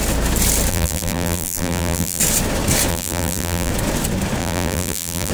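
Black plastic stretch wrap being pulled off the roll and wound around a box, rustling and crackling, with several sharper crinkles as the film is tugged tight.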